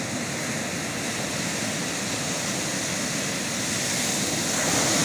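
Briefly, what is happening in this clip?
Heavy ocean surf breaking on a beach: a steady rush of waves.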